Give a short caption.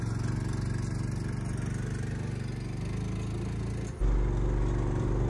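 Harbor Freight Predator 420cc single-cylinder engine on a homemade bar stool kart, running under throttle with its engine speed rising and falling as the kart is ridden.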